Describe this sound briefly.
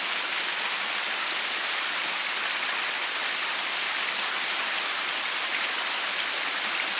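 Steady rushing of a mountain stream cascading over rocks in small waterfalls: an even, unbroken hiss of falling water.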